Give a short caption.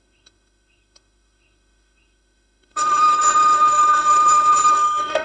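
A telephone ringing.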